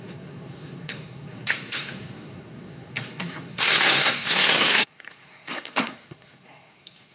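Hand tools working the 15 mm A-arm bolts on a Polaris RZR 1000's front suspension: a few sharp metal clicks and clinks, then two loud rattling bursts of about half a second each near the middle as a bolt is run out, then scattered light ticks.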